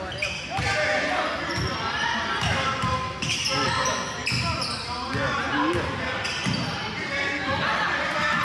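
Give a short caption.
Basketball game in a gym: the ball bouncing on the hardwood, short high sneaker squeaks, and players and spectators calling out.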